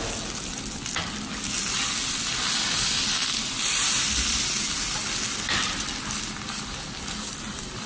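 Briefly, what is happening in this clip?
Beaten egg sizzling as a rolled omelette fries in a nonstick pan, with a steady hiss throughout.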